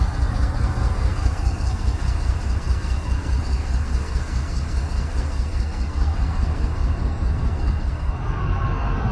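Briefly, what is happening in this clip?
GE ET44C4 diesel-electric locomotive's V12 GEVO diesel idling: a steady low rumble with a rapid pulse and a faint steady high whine.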